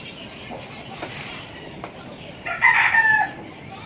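A rooster crowing once, a single call of under a second about three seconds in, with its pitch dropping at the end.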